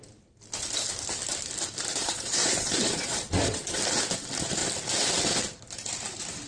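Thin plastic packaging crinkling and crumpling in the hands as it is opened and pulled off, in several uneven swells.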